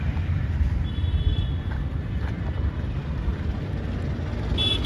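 Busy road traffic with a steady low rumble, a faint high horn about a second in, and a short loud vehicle horn honk near the end.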